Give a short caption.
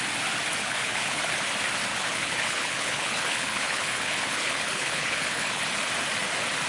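Small tiered rock waterfall pouring into a koi pond.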